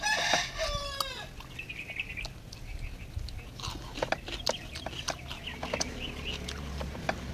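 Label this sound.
rooster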